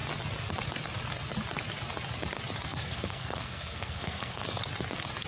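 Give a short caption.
Steady rain falling on tree leaves: an even hiss with many irregular drops ticking and pattering.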